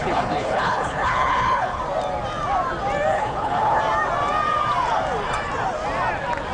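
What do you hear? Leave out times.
Football stadium crowd: many voices shouting and cheering over one another from the stands.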